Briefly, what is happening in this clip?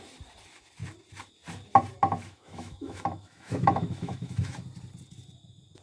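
A wet tissue scrubbing grime off a plastic embroidery-machine housing panel on a wooden bench: irregular rubbing strokes with a few sharper knocks of the panel.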